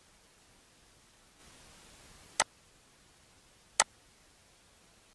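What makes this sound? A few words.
computer mouse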